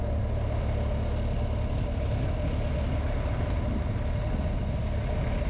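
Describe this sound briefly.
Motorcycle engine running at a steady cruise while riding, its low note holding under a constant rush of wind and road noise.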